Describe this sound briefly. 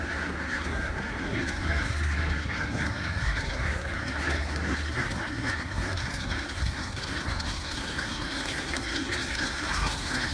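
Steady hiss that grows gradually louder: a large steel pot of liquid heating on a charcoal clay stove, coming up toward the boil.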